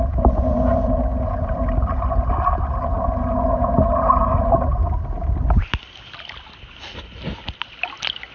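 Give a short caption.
Muffled underwater sound picked up by a phone held below the surface: a steady low rumble of water moving around the microphone.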